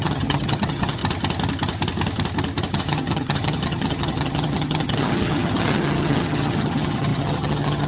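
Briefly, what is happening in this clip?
Harley-Davidson Forty-Eight's air-cooled 1200 cc V-twin running through straight, unbaffled Vance & Hines Short Shots pipes, extremely loud.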